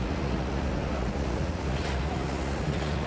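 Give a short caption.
UD Quester truck's diesel engine running with a steady low rumble as the tractor-trailer rolls slowly through a turn.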